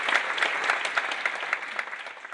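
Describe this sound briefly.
Audience applauding after a live big band number.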